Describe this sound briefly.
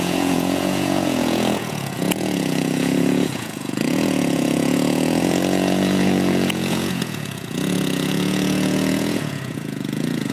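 Sport quad engines revving up and down as they ride and slide through the dirt, the engine note rising and falling again and again.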